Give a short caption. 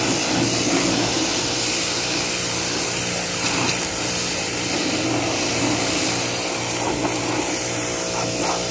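Pressure washer running steadily: its motor hums under the hiss of the high-pressure water jet striking a boat's swim platform.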